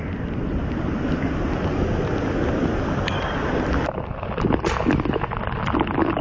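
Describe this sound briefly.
Waterfall pouring into a rock pool: a steady rush of falling water.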